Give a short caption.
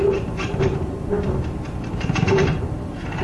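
Sparse improvised playing on upright bass and electric guitar: a quiet, wavering held tone that comes and goes, with scattered scrapes and clicks.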